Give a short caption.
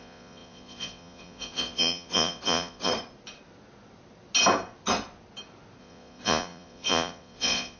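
Metal spoon clinking and tapping against a thick glass mug as ice cream is scooped and knocked off into it.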